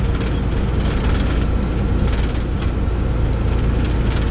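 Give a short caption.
Snow-plow truck's engine running steadily as it drives, heard from inside the cab: a constant low engine drone over road noise, with a few faint clicks.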